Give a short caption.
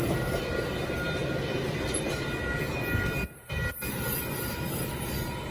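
Metra bilevel gallery passenger cars passing over a street grade crossing: a steady, loud rumble of wheels on the rails.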